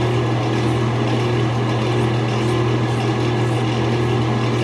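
Razorock Game Changer safety razor scraping stubble on the upper lip in quick short strokes, about two a second, as faint scratches. Under them runs a steady low mechanical hum.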